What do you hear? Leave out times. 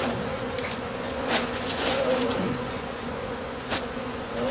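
Swarm of Africanized (killer) honey bees buzzing in a steady hum around the workers, with a few brief rustles or knocks on top.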